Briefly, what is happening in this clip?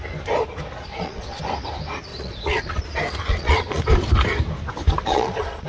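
Rottweiler panting and sniffing as it noses and bites at a sawn log stump.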